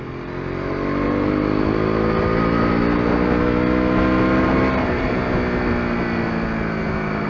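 KTM RC 125's single-cylinder four-stroke engine accelerating hard, its pitch climbing steadily for about five seconds, then dropping suddenly at an upshift and holding nearly steady.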